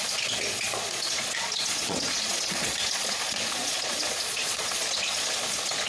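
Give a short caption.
Sweet potato slices deep-frying in hot oil in a pan.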